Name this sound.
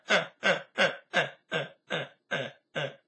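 voice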